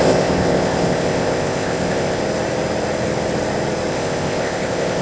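Outdoor air-conditioning condensing unit running: a steady mechanical hum with constant tones.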